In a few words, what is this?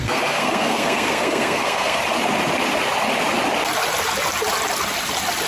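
stream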